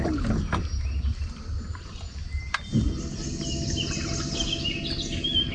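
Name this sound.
boat motor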